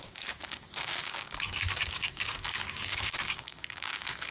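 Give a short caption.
Plastic ingredient packaging crinkling and rustling in irregular bursts as bags are handled on a table.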